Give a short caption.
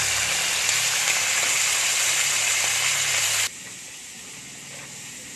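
Steady sizzling hiss from a pot of live blue swimmer crabs being heated.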